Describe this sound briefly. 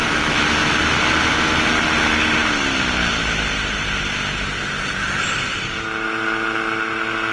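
Minari paramotor engine and propeller.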